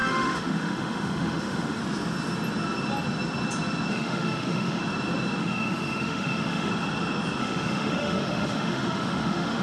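Busan Metro Line 3 train pulling away from a station, heard from inside the car. A door warning beep stops about half a second in, then the train runs with a steady rumble and a motor whine that rises in pitch as it gathers speed.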